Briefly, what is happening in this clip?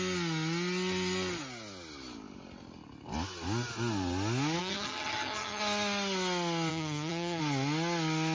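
A small handheld power saw runs fast and steady.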